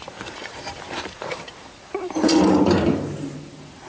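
Light rubbing and small clicks of metal parts being handled against the steel oil-tank body of a pig roaster. About two seconds in comes one loud knock, and a low ringing fades out over about a second and a half.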